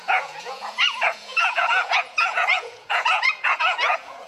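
A dog yapping and yipping in a rapid string of short, high calls whose pitch bends up and down, about three or four a second, with brief pauses.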